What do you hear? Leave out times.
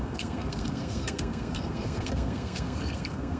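A man chewing a mouthful of sandwich.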